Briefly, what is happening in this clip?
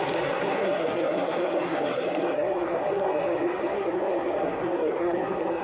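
A train running on the Gotthard mountain line.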